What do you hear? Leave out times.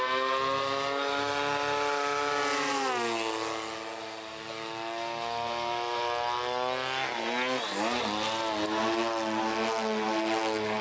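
Radio-control aerobatic model airplane's engine and propeller throttling up from idle for takeoff.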